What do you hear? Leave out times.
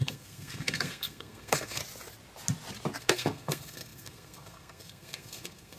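Tarot cards being gathered up off a tabletop and handled.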